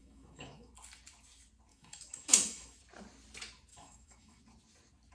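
Light clicks, taps and rustles of a makeup powder compact and its packaging being handled, with one short, sharp sound about two and a half seconds in.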